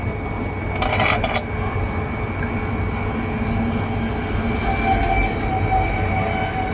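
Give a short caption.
A few scattered light metal clicks and knocks of a hex key and bolts as a brake disc and caliper bracket are fitted to an electric scooter's hub motor, over a steady low rumble and hum.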